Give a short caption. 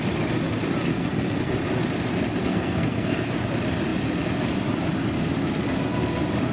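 Tracked armoured personnel carriers driving past at close range, their engines running and their tracks clattering over the dirt in a continuous loud mix.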